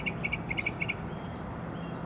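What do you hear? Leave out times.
Animal chirping in a nature sound bed.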